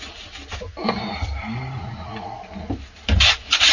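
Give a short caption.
A paintbrush spreading thinned water-based glue across leather: soft, irregular scratchy brushing strokes.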